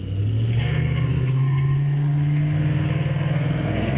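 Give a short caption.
6.2-litre V8 pickup truck engines revving and accelerating past in a run of short clips, the engine note rising and falling several times.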